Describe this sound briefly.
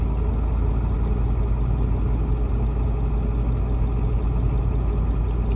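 Steady low rumble of a car's engine and road noise heard from inside the cabin while driving.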